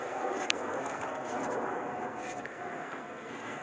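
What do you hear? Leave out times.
Bicycle rolling fast along a dirt forest trail: steady tyre noise over the ground, mixed with wind rushing over a helmet-mounted microphone.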